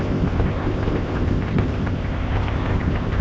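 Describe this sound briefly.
Steady wind rumble on a camera microphone carried on a downhill mountain bike at speed, mixed with clatter from the bike running over rough trail.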